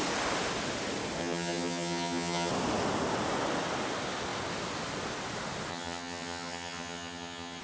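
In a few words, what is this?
ocean surf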